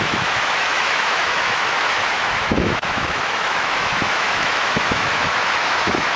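Strong wind rushing steadily through pine trees, with low gusts buffeting the microphone and a brief dropout about three seconds in.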